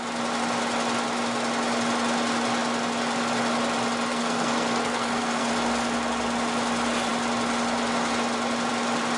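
Vertical milling machine's end mill cutting a keyway into a steel shaft: a steady, rough cutting noise over a constant hum. It is taking a light pass of about five thousandths, the table fed across by hand.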